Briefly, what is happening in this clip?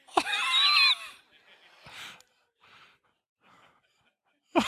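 A man laughing hard at his own joke, caught by a headset microphone.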